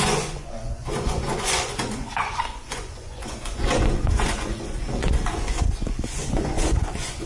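A plastic jar and its screw-on plastic lid being handled: a series of knocks and clicks as the lid is pressed down and twisted shut, louder from about three and a half seconds in.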